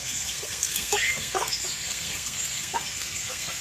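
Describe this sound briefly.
Chickens clucking.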